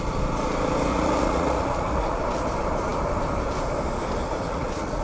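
Motorcycle in motion on a road: a steady rush of wind on the microphone with the bike's engine running underneath.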